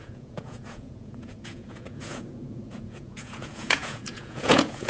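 Sword cuts at a bottle target: two short, sharp strikes about four and four and three-quarter seconds in, with faint rustling and shuffling before them.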